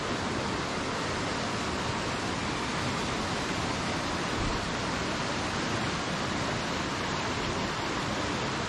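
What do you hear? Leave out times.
Fast-flowing river water rushing steadily, an even, unbroken wash of noise.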